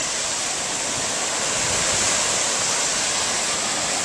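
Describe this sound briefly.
Ocean surf breaking on the beach, a steady wash of waves.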